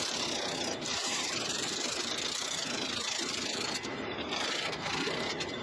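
Coarse sandpaper disc rubbed by hand in short back-and-forth strokes over the primer-coated steel trunk lid, a steady scratchy scraping that dips briefly about four seconds in; the surface is being roughed up so body filler will grip.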